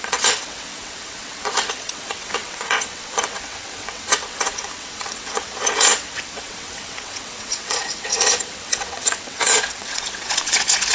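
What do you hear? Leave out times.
Small metal and plastic Beyblade top parts clicking and clinking as the Fang Leone 4D fusion wheel is turned and fitted together.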